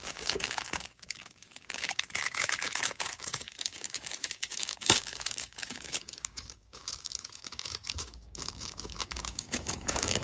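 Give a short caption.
Sticker pack's packaging being opened by hand.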